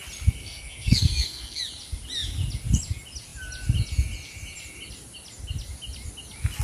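Small birds chirping, a run of quick, repeated short calls, over soft low thuds of footsteps in grass.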